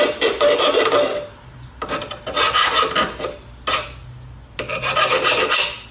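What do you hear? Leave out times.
Hand file scraping back and forth on the freshly cut end of a steel bar, taking off the sharp edges. It comes in runs of quick strokes, about seven of them, broken by short pauses.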